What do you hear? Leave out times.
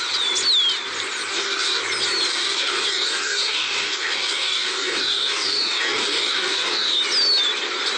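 A huge flock of blackbirds calling all together: a steady, dense din of countless overlapping high chirps and whistles.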